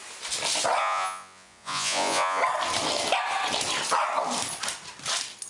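Cockapoo barking wildly and without pause: a short burst about half a second in, then a long run of rapid, loud barks from about one and a half seconds in, the dog going nuts at a model helicopter.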